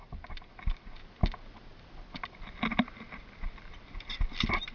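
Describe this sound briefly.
Irregular knocks, scrapes and clinks of a climber's gloved hands and boots on granite and on a fixed steel chain, picked up close by a body-worn camera.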